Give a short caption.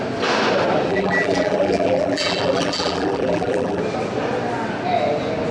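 Busy gym ambience: indistinct voices with metal gym equipment clinking.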